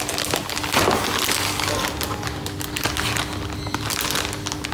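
Clear plastic bag holding round aquarium filter wool pads crinkling as it is handled: irregular crackly rustles, loudest in the first second and a half, then fainter.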